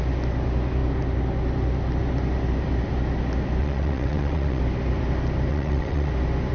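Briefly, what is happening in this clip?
Steady in-cab drone of a vehicle cruising on a highway: low engine and tyre noise with a constant hum.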